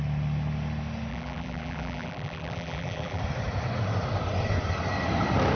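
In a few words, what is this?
pickup truck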